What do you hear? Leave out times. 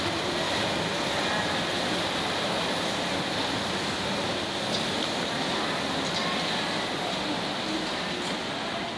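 Steady, even rumble and hiss of a long escalator running upward, carrying on without a break as the ride reaches street level, where outdoor city noise joins it.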